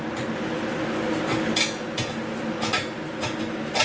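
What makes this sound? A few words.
metal pin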